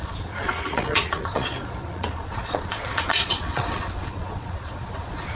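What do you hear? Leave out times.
Small plastic and metal clicks and knocks of a toggle switch being handled and pushed up into a freshly drilled hole in a coffee grinder's housing.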